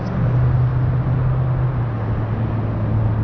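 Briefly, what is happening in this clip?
River water rushing over a shallow riffle.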